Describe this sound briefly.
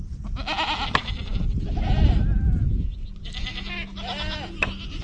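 A herd of goats bleating over and over, many short calls overlapping one after another.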